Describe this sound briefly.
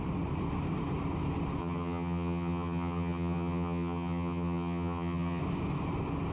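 Farm machine engine running steadily at a constant speed: an even, unchanging drone with a steady hum.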